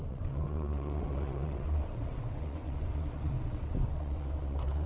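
An engine running steadily nearby: a low, even rumble with a steady hum that settles in about half a second in.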